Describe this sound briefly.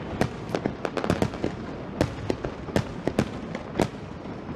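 Aerial fireworks display.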